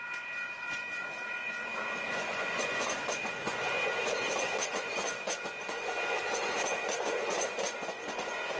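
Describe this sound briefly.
A diesel-hauled suburban passenger train passes close by.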